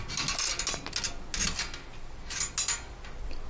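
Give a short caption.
Steel tape measure blade scraping and clicking against an aluminium extrusion as it is held and slid into place for a reading.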